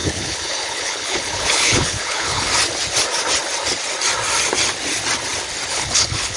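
A hoe stirring and scraping through a wet mud slurry of soil, compost and water in a planting hole, with irregular scrapes that come more often from about one and a half seconds in. Wind rumbles on the microphone underneath.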